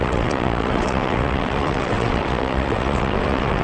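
Steady rushing noise of wind and sea water picked up by a camera mounted on a sea kayak's deck as it moves over choppy water.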